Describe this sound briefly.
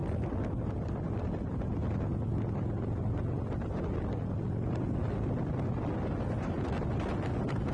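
Heavy wind rush on the microphone of a moving motorcycle, steady throughout, with the low drone of the bike's engine underneath.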